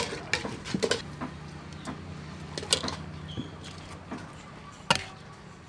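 Stainless steel colander and metal cookware knocking and clinking as they are handled and set down: several sharp clinks, the loudest near the end.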